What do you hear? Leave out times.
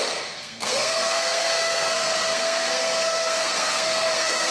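Electric chain hoist over a cryonics storage tank running with a steady whine.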